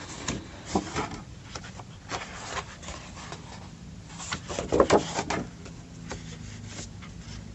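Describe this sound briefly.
Sheets of heavy scrapbooking paper being turned over and laid down one after another: faint rustles and scrapes of paper on paper, with occasional sharper flaps as a sheet drops.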